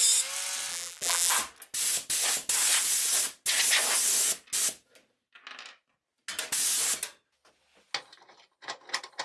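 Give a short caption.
Cordless angle grinder grinding metal. Its motor pitch sags and recovers under load.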